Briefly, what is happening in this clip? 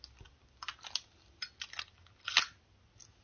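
Wooden toothpicks on gloved fingertips tapping and scratching on a glass beer stein.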